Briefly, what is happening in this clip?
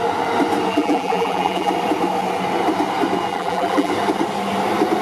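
JR East E235 series electric commuter train passing over a level crossing.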